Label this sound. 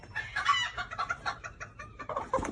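bird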